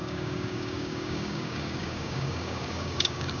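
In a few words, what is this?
remote control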